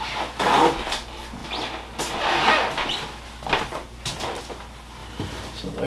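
A scoop scraping and rustling through dry bark-chip substrate in a snake enclosure as waste is dug out, in a series of short separate scrapes.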